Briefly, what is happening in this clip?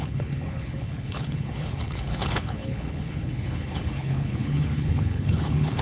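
Black plastic nursery bags crinkling and potting mix being scooped and poured into them, with a few sharp crackles from the plastic. Under it a steady low rumble, like a motor vehicle's engine, slowly grows louder.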